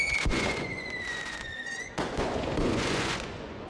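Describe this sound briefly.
Aerial fireworks bursting in the sky: repeated bangs and crackling.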